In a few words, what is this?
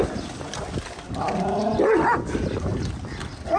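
dog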